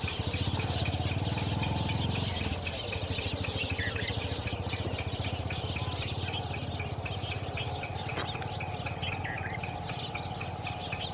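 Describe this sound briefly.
Wild birds chirping and calling.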